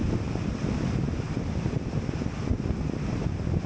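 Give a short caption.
Steady, loud wind rushing over the microphone, mixed with the low road noise of a car driving at highway speed.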